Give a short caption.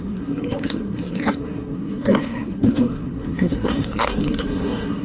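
A person chewing food close to the microphone, with scattered short crunches and mouth clicks.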